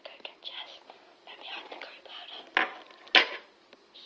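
Rustling and small clicks as a rose is handled, with soft whispering, then two sharp knocks close together near the end.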